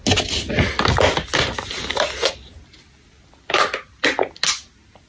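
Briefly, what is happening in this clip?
Thin plastic water bottle crinkling and crackling as it is gripped and squeezed while someone drinks, in short irregular bursts with quiet gaps between.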